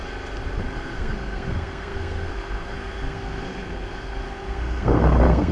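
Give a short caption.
Steady background machine hum with a low rumble, like an engine or motor running.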